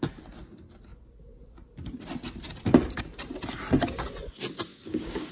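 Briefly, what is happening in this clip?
Cardboard box being handled while its packing tape is slit with a box cutter: scraping and rustling of blade, tape and cardboard.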